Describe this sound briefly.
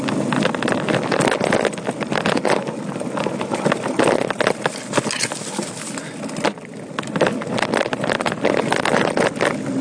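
Voodoo Bizango hardtail mountain bike riding a rough dirt singletrack: a steady rush of tyre and wind noise, with constant rattles and knocks as the bike bounces over the trail.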